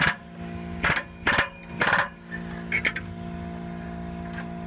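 Pneumatic air hammer driving a long punch against the ear of a socket on a rusted, seized oxygen sensor, in five short bursts of rapid blows over the first three seconds, the last one weaker, to shock the sensor loose. A steady hum runs underneath.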